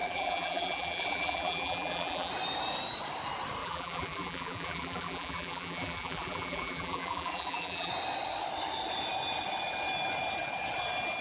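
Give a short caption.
Boeing 727's Pratt & Whitney JT8D turbofan running on the ground: a loud, steady jet roar with a high whine on top.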